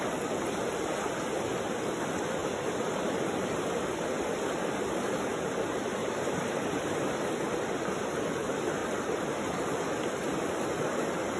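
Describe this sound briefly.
Fast-flowing mountain river rushing over rocks and gravel, a steady, even rush of water.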